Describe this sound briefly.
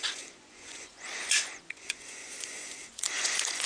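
Paint-covered masking tape and newspaper being peeled and torn off the edge of an iron's soleplate: crinkling paper with many sharp snaps as the tape pulls free.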